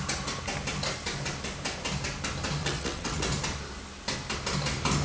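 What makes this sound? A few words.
paintbrush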